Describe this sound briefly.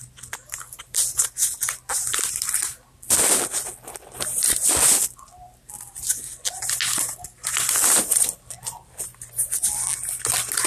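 Clear plastic pocket pages of a trading-card binder crinkling and rustling as they are turned, in a string of short, irregular bursts.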